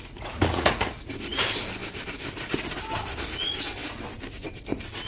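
A brush scrubbing an aluminium Yamaha RX-King engine cover with soap to work off paint that thinner has softened: an uneven scrubbing noise with a few sharper strokes.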